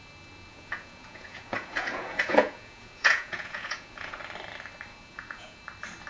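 Handling noises of a cardboard toy box and a plastic toy car being fiddled with by small hands: scattered clicks, taps and rustles, with two sharper knocks in the middle.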